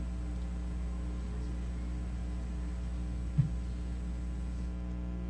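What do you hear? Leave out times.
Steady electrical mains hum through the church's sound system.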